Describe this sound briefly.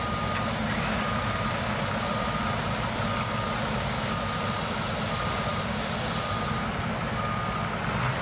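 New Holland CX combine harvester running steadily while threshing maize through a Geringhoff corn header.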